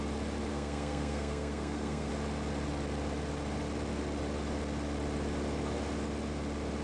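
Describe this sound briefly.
Light aircraft's engine and propeller droning steadily at a constant pitch, heard from inside the cabin.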